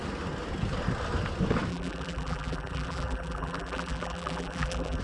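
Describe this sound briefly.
Wind buffeting the microphone, with the rattling and irregular knocks of a bike rolling over a rough dirt trail.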